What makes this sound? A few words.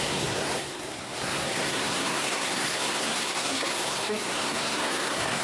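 stream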